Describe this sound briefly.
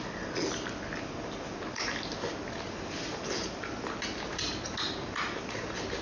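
Close-miked eating sounds of a large sauced squid being torn by hand and chewed: many short, irregular clicks, smacks and cracks over a steady hiss.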